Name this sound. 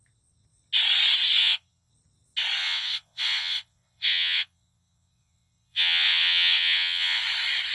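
white noise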